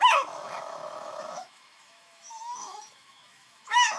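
Small dog vocalizing twice, begging for food. Each call opens with a sharp yip and runs on for about a second as a drawn-out whining grumble. There is a brief soft whine between the two calls.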